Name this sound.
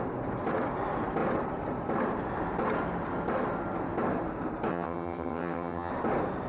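pile driver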